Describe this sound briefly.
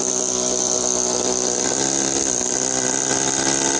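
Pneumatic carving hammer buzzing as it drives a chisel into marble, its pitch wandering up and down, over a steady high hiss.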